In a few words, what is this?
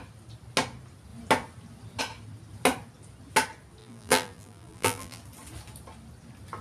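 mallet and chisel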